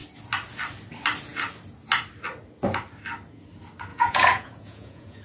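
Heavy stone pestle knocking and scraping in a stone mortar as roasted spices are pounded to powder: about a dozen short, irregular strokes, the loudest about three-quarters of the way in.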